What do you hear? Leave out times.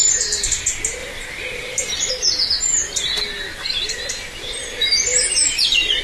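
Birds chirping.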